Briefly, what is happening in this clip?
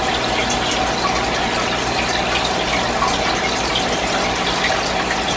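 Fish aquarium water trickling steadily, with scattered small drip-like plinks over a low steady hum.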